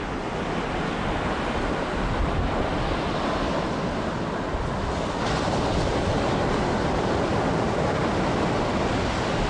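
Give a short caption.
Ocean surf breaking and washing up over a sandy beach.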